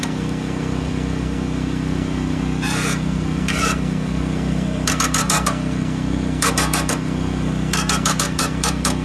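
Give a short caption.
A steady low engine drone runs throughout.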